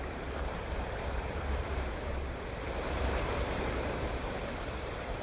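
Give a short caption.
Steady rush of fast-flowing river water with a low rumble underneath.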